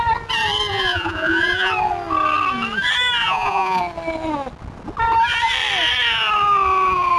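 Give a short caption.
A cat yowling in a territorial stand-off with an intruding cat: two long drawn-out yowls, the first wavering up and down in pitch.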